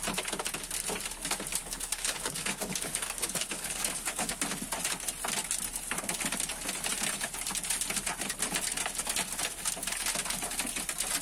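Hail drumming on a vehicle's roof and windscreen, heard from inside the cab: a dense, continuous clatter of many small hits.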